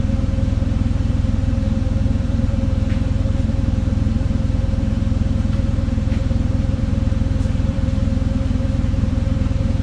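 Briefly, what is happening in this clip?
Forklift engine idling steadily.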